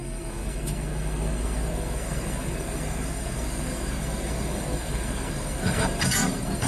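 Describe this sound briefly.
Diesel engine of a Volvo crawler excavator running steadily under load.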